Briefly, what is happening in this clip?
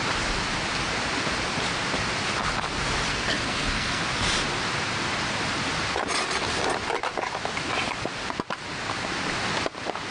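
A small hand scoop digging into soil and leaf litter: scattered scrapes and crunches over a steady rushing background noise.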